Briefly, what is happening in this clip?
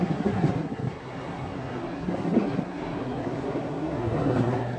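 An H-60-type military helicopter flying overhead: a steady rush of rotor and engine noise, with irregular low gusts of wind on the microphone.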